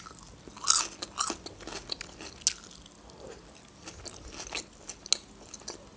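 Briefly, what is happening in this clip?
Close-miked biting and crunchy chewing of raw red bell pepper.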